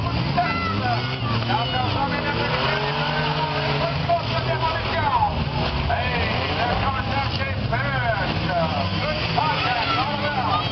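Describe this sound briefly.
Several demolition derby car engines revving and running hard, their pitch rising and falling again and again, over the voices of the crowd.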